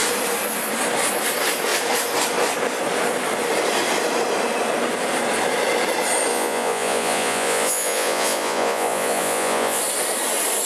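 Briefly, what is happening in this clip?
Double-stack intermodal freight train's well cars rolling past close by: steel wheels on rail, loud and steady, with thin high-pitched squeal tones running through the rolling noise.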